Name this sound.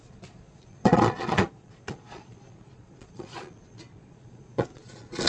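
saw blade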